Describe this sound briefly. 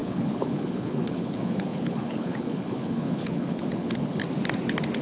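Scattered applause from a golf gallery.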